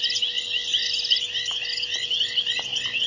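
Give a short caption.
A frog chorus at a waterhole at night: many frogs calling together in a dense, fast run of short high-pitched notes.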